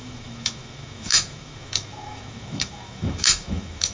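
Boker Magnum folding knife clicking as it is handled in the hand: a few short, sharp clicks from the blade and lock, two louder ones about two seconds apart with fainter ticks between.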